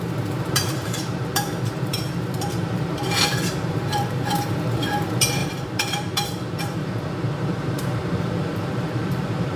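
A utensil scraping and clinking against a stainless steel frying pan as fried rice is scraped out onto a plate: several sharp clinks, some with a short metallic ring, over a steady background hiss.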